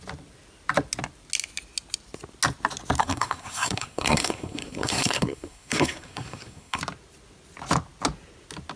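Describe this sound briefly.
Plastic blush compacts clicking and clattering against one another and a plastic mesh basket as they are handled and stood in a row: irregular small knocks with a few short pauses.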